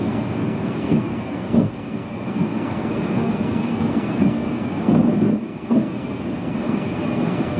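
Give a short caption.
Cabin noise of a car travelling at highway speed: a steady rumble of tyres and engine, with frequent short knocks and rattles.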